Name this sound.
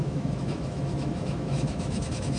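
marker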